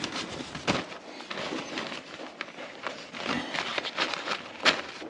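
Paper shop towels rustling and crinkling as they are tucked by hand around the engine's cylinder studs, with irregular small handling clicks.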